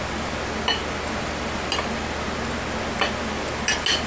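Fork or knife clicking against a dinner plate: a few sharp taps spread out, then two close together near the end, which are the loudest.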